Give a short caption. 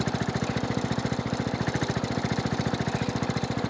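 Craftsman garden tractor's engine running steadily right under the microphone, with a fast, even pulse, as it drives the front-end loader.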